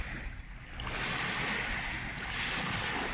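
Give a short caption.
Small sea waves breaking and washing up a sandy shore.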